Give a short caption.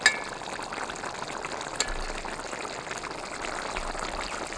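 Fish curry boiling in a wok, a steady bubbling hiss with a few sharp clicks of a ladle against the pan.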